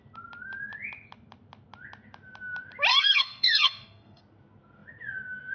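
Indian ringneck parakeet whistling short rising notes while its beak taps quickly and evenly on a tablet screen, about five taps a second. About three seconds in it gives two loud squawks that swing up and down in pitch, and near the end it holds a steady whistle.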